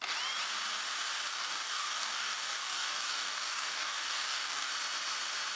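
Drill driver spinning up and running steadily as it drills a pilot hole through a castor mounting plate into a guitar amp cabinet.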